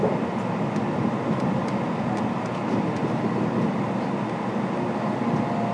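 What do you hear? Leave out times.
Interior running sound of an N700-series Shinkansen car.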